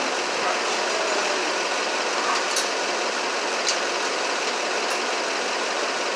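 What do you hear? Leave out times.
A steady mechanical drone at an even level, with a few faint hum tones in it, broken by occasional light clicks and knocks.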